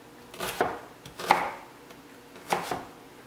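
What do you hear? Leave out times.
Chef's knife dicing a white onion on a plastic cutting board: irregular knocks of the blade on the board, some in quick pairs, with short pauses between.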